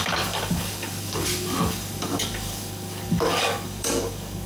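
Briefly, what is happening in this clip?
A spoon scraping and clinking against a cooking pot as fried vegetables are scooped in: a string of irregular scrapes and knocks.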